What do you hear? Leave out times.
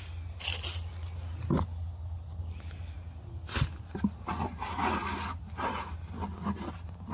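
Hand-laying wet mortar on a stacked-stone foundation: hands scooping from a plastic bucket and pressing mortar onto the rocks, with scattered scrapes and rustles and a couple of sharp knocks.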